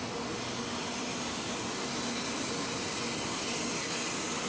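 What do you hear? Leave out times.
A JR West 700 series Rail Star shinkansen pulls out past the platform, accelerating.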